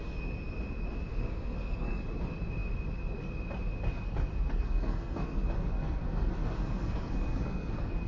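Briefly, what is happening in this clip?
Loaded covered hopper cars of a freight grain train rolling past with a steady low rumble and scattered wheel clicks.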